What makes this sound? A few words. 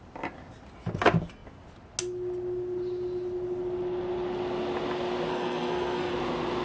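electric fan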